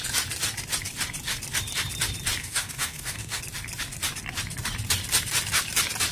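Hand-held trigger spray bottle pumped quickly, each pull giving a short hissing spritz of water, several a second in a steady run.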